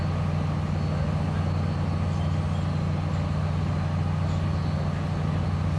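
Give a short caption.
Inside a CAF Class 3000 diesel multiple unit under way: a loud, steady drone from the running train and its air conditioning.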